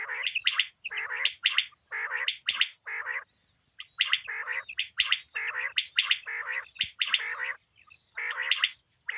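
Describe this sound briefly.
Male common quail calling.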